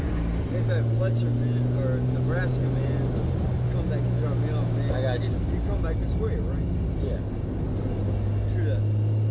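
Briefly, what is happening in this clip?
Turbocharged 2JZ-GTE inline-six of a 1996 Lexus SC300, heard from inside the cabin.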